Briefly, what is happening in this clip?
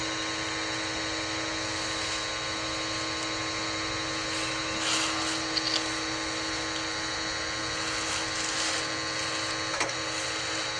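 Motorised pipe-pulling machine humming steadily as it draws a water well's drop pipe up out of the casing, with a few light knocks.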